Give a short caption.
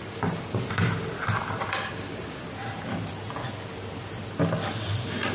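Handling noise from a car instrument-cluster circuit board being shifted and tipped up on a workbench.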